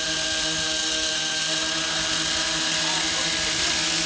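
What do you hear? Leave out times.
Radio-controlled model helicopter's engine running with a steady whine while on the ground.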